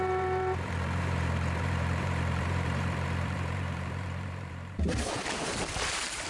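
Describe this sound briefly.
Heavy truck engine sound running steadily.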